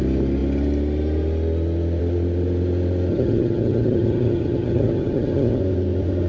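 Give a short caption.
Straight-piped sport bike engine running under way.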